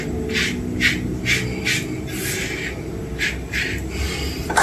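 Timeless bronze safety razor scraping through lathered stubble in short, quick strokes, about two or three a second, soft and crisp. A sharp click comes near the end.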